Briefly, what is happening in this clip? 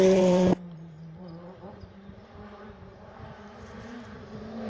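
Two rally cars at racing speed, one after the other, each approaching with its engine note climbing and dropping in pitch as it passes.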